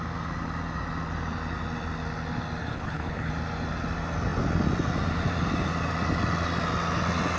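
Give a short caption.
Kubota M6040 tractor's four-cylinder diesel engine running steadily under load as it works a muddy rice paddy.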